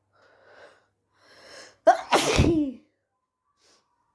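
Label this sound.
sneeze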